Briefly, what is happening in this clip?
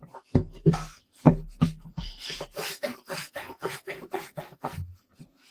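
Hands rolling and pressing a log of soft bread dough on a work mat: an uneven run of soft pats, light thuds and rubbing of skin on dough.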